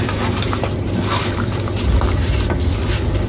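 Gloved hand squishing and turning raw chicken with spices in a stainless steel bowl: soft wet squelches with scattered light clicks and knocks against the bowl.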